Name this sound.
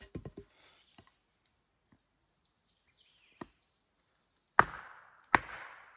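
wood sawing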